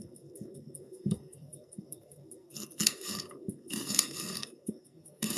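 Kitchen knife cutting a peeled onion into half-rings on a plastic cutting board: a dull knock about a second in, then a few crisp crunching cuts from about halfway.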